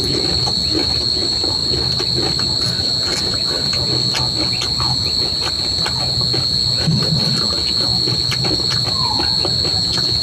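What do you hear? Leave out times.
Crickets trilling steadily as one continuous high-pitched tone.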